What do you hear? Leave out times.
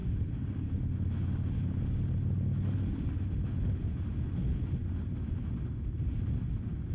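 Motorcycle engine running steadily at cruising speed, heard on board the moving bike, with wind and road noise.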